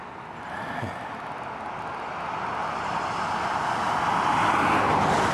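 A car passing on a two-lane highway: the road and tyre noise swells steadily for several seconds, peaks about four and a half seconds in, then eases off.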